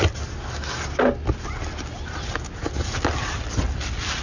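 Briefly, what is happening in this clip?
Handling a taped cardboard shipping box.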